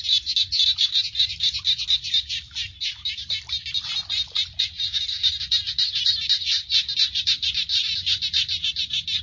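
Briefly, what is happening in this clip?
A dense chorus of frogs calling, a fast rhythmic pulsing of fairly high-pitched calls that barely lets up.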